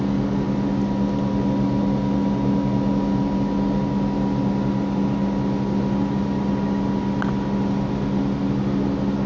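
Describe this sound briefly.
Steady electrical or mechanical hum made of several fixed tones over a light hiss.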